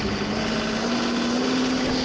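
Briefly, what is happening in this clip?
John Deere 2-series compact tractor's three-cylinder diesel engine running steadily while pulling a box blade with its scarifiers down through partly frozen ground.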